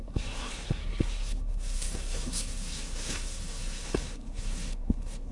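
Footsteps and rustling through tall grass and brush, with scattered short clicks.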